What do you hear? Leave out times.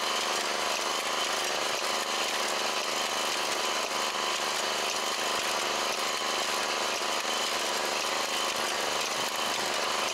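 Engine of a tobacco transplanting machine running.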